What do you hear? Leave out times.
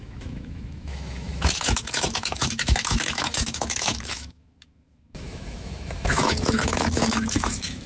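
Car tyre rolling over and crushing brittle objects, dry pasta and small plastic toys, with crunching and cracking in three separate bursts.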